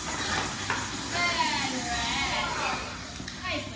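Voices with no clear words, sliding up and down in pitch, over a low steady hum. There is a single thump about a second in.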